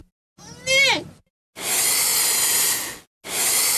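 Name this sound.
cat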